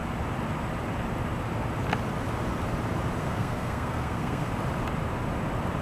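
Steady low rumble of shoreline ambience at the water's edge, with one faint click about two seconds in.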